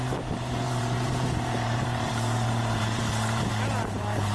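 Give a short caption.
Cockshutt 40 tractor's six-cylinder engine working hard while pulling a weight-transfer sled, running steadily with its pitch slowly dropping as the load pulls it down.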